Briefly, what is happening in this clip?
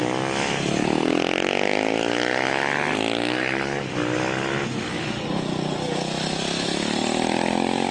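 Supermoto motorcycles lapping a kart track, engines revving up and dropping back again and again as the riders brake into the corners and accelerate out through the gears.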